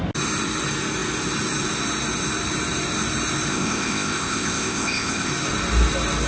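Hutt DDC55 window-cleaning robot's suction fan running steadily, a faint hiss with a thin whine. Low thuds come about six seconds in.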